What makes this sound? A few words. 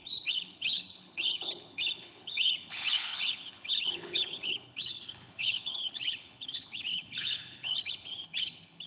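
budgie chick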